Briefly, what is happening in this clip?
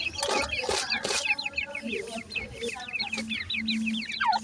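Teetar (francolin) chicks peeping continuously in quick, high, falling notes, with a hen's low clucking beneath.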